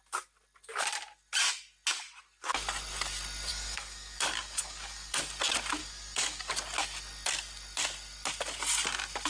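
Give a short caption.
Hollow knocks and clatter of bamboo poles being handled and set down.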